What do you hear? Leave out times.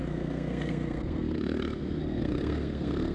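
Single-cylinder four-stroke KTM EXC enduro bike engine revving as the bike is ridden over a log.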